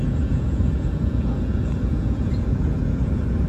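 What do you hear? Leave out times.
Steady low rumble of a bus's engine and road noise, heard from inside the cabin of the moving bus.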